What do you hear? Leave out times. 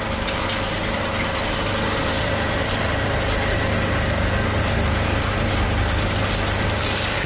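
Shrink-wrap packaging machine running: a steady low hum with a faint whine from its heat tunnel and roller conveyor.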